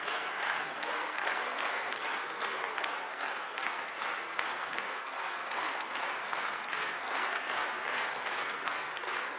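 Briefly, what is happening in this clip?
Audience applauding steadily, a dense unbroken clatter of many hands clapping.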